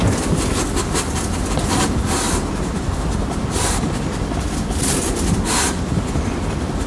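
A dog sniffing and nosing around in a narrow gap: faint, brief rustling and sniffing noises a second or two apart.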